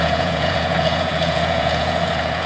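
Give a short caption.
Allis-Chalmers 200 tractor's turbocharged six-cylinder diesel running steadily under load while pulling a tandem disc through the soil.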